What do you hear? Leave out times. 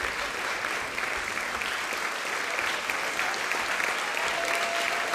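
Audience applauding steadily: a dense patter of many hands clapping at an even level.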